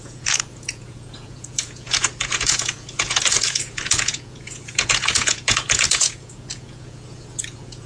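Computer keyboard typing: a single keystroke, then quick irregular bursts of key clicks for about four seconds, stopping about two-thirds of the way through. A faint steady low hum runs underneath.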